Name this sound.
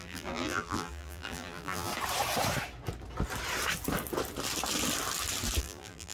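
dog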